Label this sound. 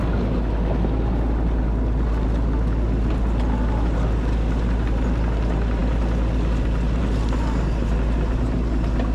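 excavator engine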